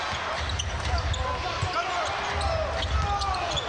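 Basketball being dribbled on a hardwood arena court, low repeated thuds under a steady crowd murmur.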